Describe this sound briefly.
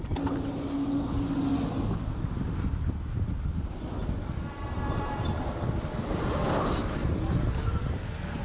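Wind buffeting the microphone and tyre-on-asphalt rumble from a Gios FRX mountain bike being ridden along a street, with scattered clicks and rattles from the bike.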